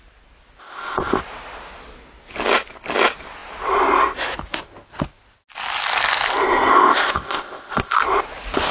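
Crunchy cutting and scraping of a knife on a wooden cutting board, in short bursts and longer scrapes, with a sharp knock near the end.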